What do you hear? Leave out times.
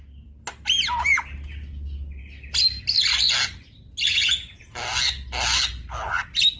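Javan myna singing in a loud, varied run of rapid clicks, harsh squawks and whistled notes, with a few short pauses.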